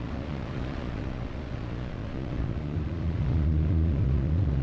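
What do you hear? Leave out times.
Ferry under way: a low engine rumble with wind buffeting the microphone and the rush of water along the hull.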